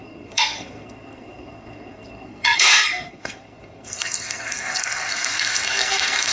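Two knocks of kitchenware, the second louder, then butter going into a hot pan of oil starts sizzling about four seconds in: a steady crackling hiss that grows slightly louder.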